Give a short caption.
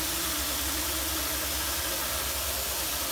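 A drain-descaling machine running steadily, with a continuous hiss of spray as it works through a rust-caked 4-inch cast iron drain pipe to resurface the inside.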